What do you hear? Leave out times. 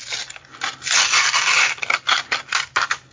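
Cardboard-and-plastic padlock packaging being torn and peeled open by hand, rustling and crinkling in bursts.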